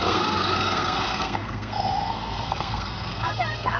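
A steady engine drone, with voices talking briefly near the end.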